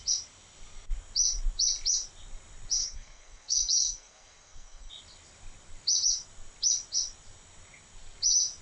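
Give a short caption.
A bird calling over and over.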